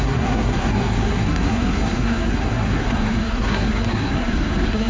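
Steady low hum of an idling engine, with a faint thin high whistle about three and a half seconds in.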